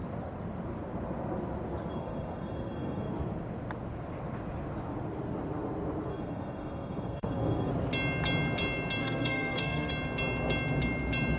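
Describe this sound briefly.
Freight train with a diesel locomotive and loaded tank cars approaching with a steady low rumble.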